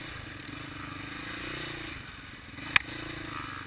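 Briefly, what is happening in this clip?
Sport quad's single-cylinder four-stroke engine running steadily while riding a bumpy dirt trail, heard from the quad itself.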